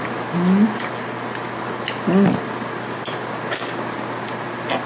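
Close-up mouth sounds of eating corn on the cob: scattered crisp clicks and smacks of biting and chewing the kernels, with two short hums of the voice.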